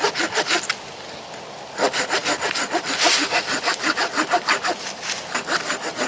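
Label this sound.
hand saw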